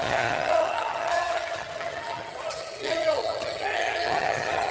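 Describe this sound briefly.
A basketball being dribbled and bounced on a hardwood court during play, with players' footfalls, echoing in a large gym.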